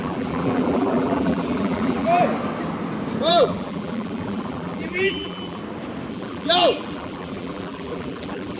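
A man calling out from a distance in short single shouts, five of them spread across a few seconds. Under them runs a steady background hum.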